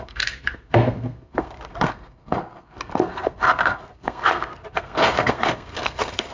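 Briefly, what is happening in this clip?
Plastic shrink wrap on a cardboard trading-card blaster box being slit with a utility knife and peeled off: a run of irregular crinkles and rustles.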